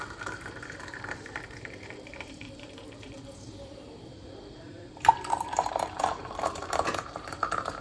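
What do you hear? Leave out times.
Hot water poured from a steel kettle into Turkish tea glasses, each pour rising in pitch as the glass fills.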